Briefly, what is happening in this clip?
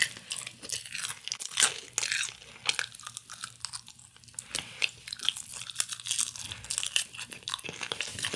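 Close-miked crunching and chewing of crispy honey-glazed fried chicken (Kyochon Honey Combo), bite after bite of the crackling coating.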